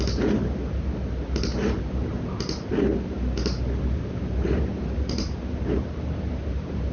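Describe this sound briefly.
Computer clicks, about seven short sharp ones at irregular intervals, as answers are picked and the next question is opened in an on-screen test.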